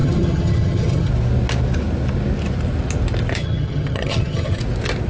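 Hands handling an opened product package and the vibrating ring inside it: small clicks and rustles, with one sharper click about one and a half seconds in, over a steady low hum.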